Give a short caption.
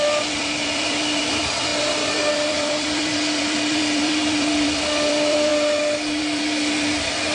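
CNC router spindle running with a steady whine while its bit carves curved grooves into a wooden door panel, over an even noise of cutting. A higher overtone fades in and out as the cut goes on.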